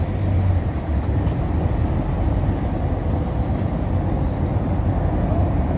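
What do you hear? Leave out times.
Street ambience dominated by a motor vehicle's engine running nearby as a steady low rumble.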